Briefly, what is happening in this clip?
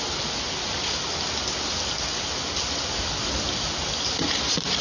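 Steady hiss of typhoon rain falling on a wet concrete yard.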